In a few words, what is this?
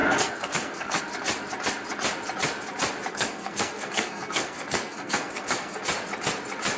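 power hammer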